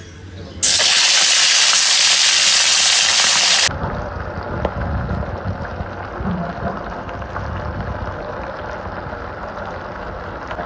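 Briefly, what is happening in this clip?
Small tengra catfish frying in hot oil in a steel karai, with steady sizzling and bubbling.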